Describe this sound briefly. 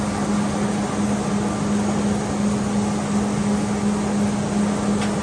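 KBA Rapida 75 sheetfed offset printing press running.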